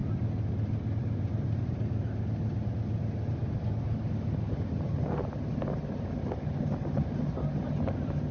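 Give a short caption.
A river cruise boat's engine running steadily: a low, even drone.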